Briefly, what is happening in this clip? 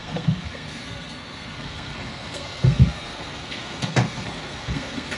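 Chopped onions and potatoes frying in oil in a large aluminium pot, a steady sizzle, with a few dull thumps and knocks.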